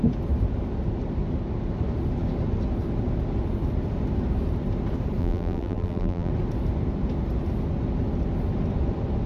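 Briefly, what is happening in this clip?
Mercedes-Benz Actros semi-truck cruising on the motorway, heard inside the cab: a steady low drone of engine and tyre-on-road noise, with a couple of short bumps.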